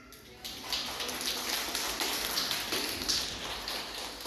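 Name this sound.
applause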